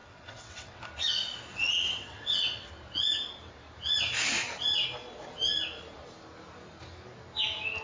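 Infant long-tailed macaque giving a run of short, high, squeaky cries that each fall in pitch, about one every two-thirds of a second. After a pause there is one more cry near the end. A short noisy burst, like a rustle, comes near the middle.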